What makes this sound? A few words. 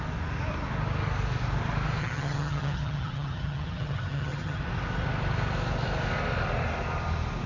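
ambient noise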